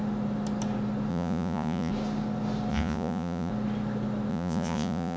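Steady low hum of room noise on a desk microphone, with a few faint, scattered clicks from a computer mouse and keyboard as vertices are moved in Blender.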